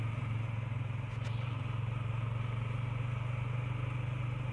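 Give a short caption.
Motorcycle engine running steadily at cruising speed, heard from the rider's seat along with wind and road noise.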